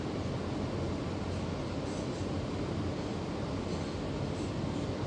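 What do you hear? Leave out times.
Steady running noise of an R160B subway train with Siemens propulsion, heard from inside the car as its wheels rumble along the rails.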